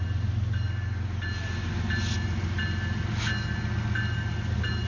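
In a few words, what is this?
locomotive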